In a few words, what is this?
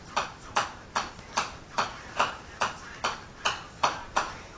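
golf ball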